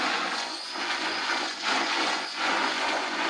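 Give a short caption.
Mikado Logo 700 electric RC helicopter spooling up.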